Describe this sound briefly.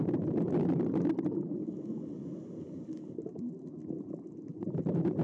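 A scuba diver's own breathing through the regulator underwater.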